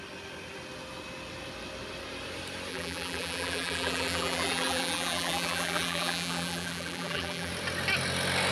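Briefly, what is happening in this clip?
Vehicles passing one after another on the road, each swelling up and fading away.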